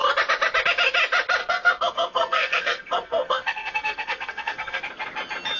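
A bird calling in a rapid series of short pitched notes, about eight a second, growing fainter after about three seconds.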